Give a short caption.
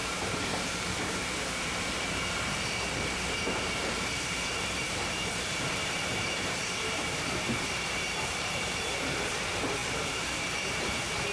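Yeaman vertical cartoner for box wine running continuously: a steady mechanical hiss with a few high, even whining tones as it folds and carries the cartons.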